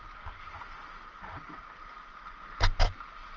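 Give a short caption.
Hands handling a fishing rod, spinning reel and tackle while rigging.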